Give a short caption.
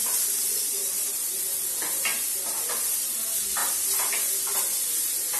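Chopped onions hitting hot oil in a nonstick kadai, starting a sudden loud sizzle that carries on as a steady hiss while they sauté. A wooden spatula stirs them.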